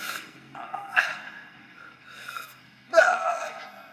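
A man breathing hard from weightlifting exertion: several sharp gasping breaths, then a loud strained grunt of effort about three seconds in.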